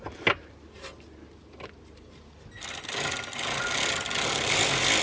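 A few light metal knocks as the brake caliper is fitted onto its bracket, then about halfway through a cordless power tool starts running steadily, driving in the caliper slider bolts.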